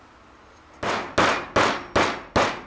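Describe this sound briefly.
A nylon hammer striking a 46 mm socket set on a grease seal, driving the seal flush into a wheel hub.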